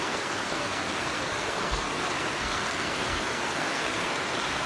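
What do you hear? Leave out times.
Rain falling steadily on foliage and wooden decking, a dense even hiss.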